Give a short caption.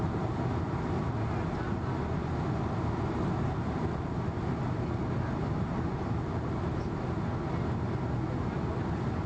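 Steady roar of jet engines and rushing air, heard from inside an airliner cabin.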